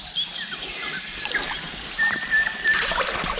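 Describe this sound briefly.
Small birds chirping and whistling.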